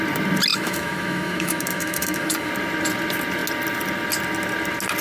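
Scattered light clicks and taps of small metal parts being handled and fitted by hand on a Stihl 028 chainsaw's clutch side, the sharpest about a second in, over a faint steady hum.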